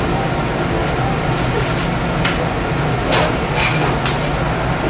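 Shop room tone: a steady low hum with the faint murmur of other shoppers' voices, and a few small clicks or knocks about halfway through.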